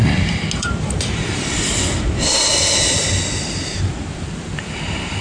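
A man's short, low voiced hum, a light metallic tick from a stainless camping mug, then one long audible breath through the nose or mouth lasting under two seconds.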